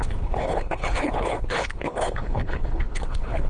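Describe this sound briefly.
Close-up wet slurping and chewing as strands of food are sucked up out of a broth, with chopsticks clinking and scraping against a glass bowl.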